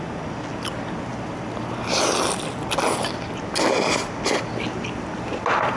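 Close-miked eating noises: a few short, loud mouth sounds between about two and four seconds in, then a sharp clink near the end.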